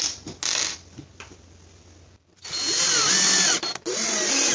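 Cordless drill driving a screw into plywood: two runs of about a second each, the motor's pitch rising and falling as the screw goes in. Two short noises come just before, in the first second.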